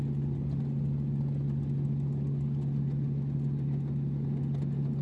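Miniature railway diesel locomotive's engine running at a steady, unchanging pitch as it hauls the passenger train, a constant low drone.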